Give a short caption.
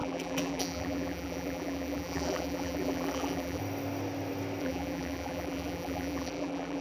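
Steady hum of an induction hob heating a frying pan.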